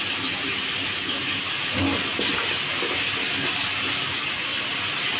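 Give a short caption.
Steady sizzling hiss from a hot wok of onion-and-spice masala as chopped spinach leaves are tipped in and pressed down by hand.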